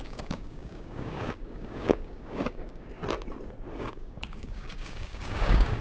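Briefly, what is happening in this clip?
Close-miked biting and chewing of compacted, colour-coated shaved ice: a run of irregular, crisp crunches as chunks are bitten off and ground between the teeth.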